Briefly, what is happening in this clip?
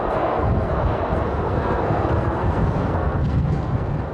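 Boeing 747-400 airliner's jet engines rumbling steadily as it rolls out along the runway after landing.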